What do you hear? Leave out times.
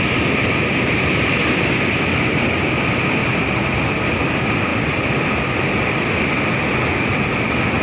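Water pouring out through sluice gates into a river, a loud, steady rush of whitewater.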